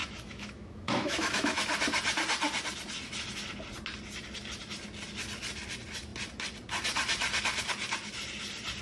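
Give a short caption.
A bristle cleaning brush scrubbing fast over wet hair-comb teeth, a dense scratchy rubbing that keeps going with short pauses.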